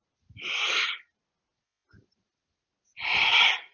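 A woman's two forceful, audible yoga breaths, each under a second long and about two and a half seconds apart, paced with a seated forward-and-back flexing of the upper spine.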